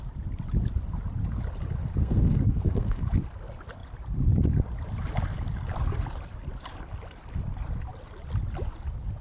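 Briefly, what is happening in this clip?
Wind buffeting the microphone.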